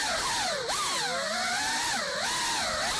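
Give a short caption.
GEPRC Cinelog 35 FPV cinewhoop's brushless motors and ducted propellers whining loudly. The pitch keeps dipping and climbing again as the throttle is worked through fast manoeuvres.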